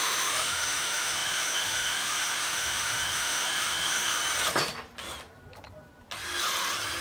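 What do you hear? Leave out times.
Total 20V cordless drill-driver running in four bursts with short pauses between them.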